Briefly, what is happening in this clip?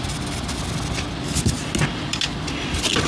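Coloured pencils handled on paper.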